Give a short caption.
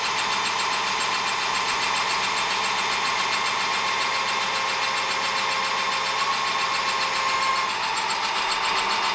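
Metal lathe boring a thin-walled steel part, spindle and cut running steadily, with a held ringing tone from boring-bar chatter as the tool feeds back out of the bore.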